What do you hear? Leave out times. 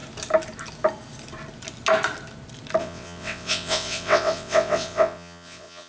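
A silicone spatula and spoon knocking and scraping against a glass mixing bowl.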